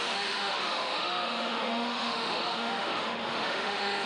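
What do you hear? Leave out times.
Cat hydraulic excavator working: its diesel engine runs steadily under load while a whine rises and falls in pitch again and again as the boom, bucket and upper body swing and dig.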